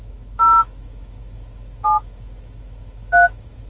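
Three short two-tone DTMF keypad beeps from the Proton X70 head unit's phone dial pad as the digits 0, 7 and 3 are pressed, about a second and a half apart.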